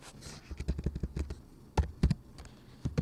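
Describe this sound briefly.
Computer keyboard typing.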